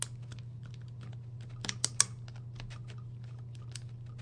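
Small, irregular plastic-and-metal clicks as a small Phillips screwdriver drives a screw into a plastic hatch-light slider and hands handle the part, with a cluster of sharper clicks about two seconds in.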